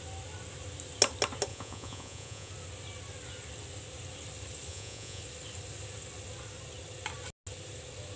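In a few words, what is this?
frying onions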